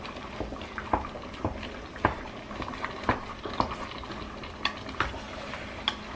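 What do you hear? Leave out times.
A utensil clinking and scraping against a pot as raw ground beef is chopped up in it.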